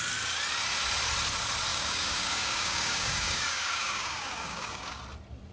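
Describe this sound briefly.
Sawzall reciprocating saw cutting through a water pipe.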